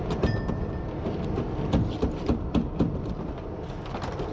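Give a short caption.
Oyster shells clattering and knocking against each other and the culling board as dredged oysters are culled by hand, over a steady low rumble of the boat's engine and wind on the microphone.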